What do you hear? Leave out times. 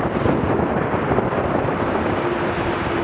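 Wind buffeting the microphone over the steady rush and splash of water along the hull of a Laser Radial dinghy sailing fast through choppy water.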